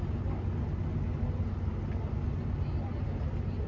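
Steady low rumble of road traffic, with people talking nearby.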